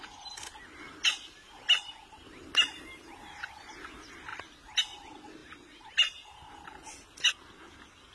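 An animal repeatedly gives short, sharp, high-pitched calls, about seven at irregular intervals of roughly a second, over a faint low murmur.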